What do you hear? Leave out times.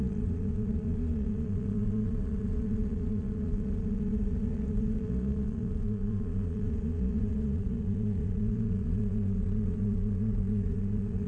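Kitfox light aircraft's engine and propeller at takeoff and climb power, a loud steady drone heard inside the cockpit, holding one pitch throughout.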